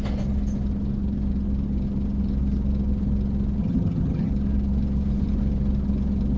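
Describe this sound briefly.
Scania N230 bus's diesel engine running steadily at an unchanging pitch.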